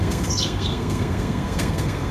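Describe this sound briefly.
Kitten eating wet cat food.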